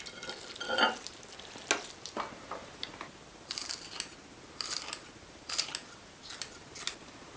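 Kitchen handling sounds: a few light clinks and taps of utensils on dishes, then a run of short scraping strokes, about one a second.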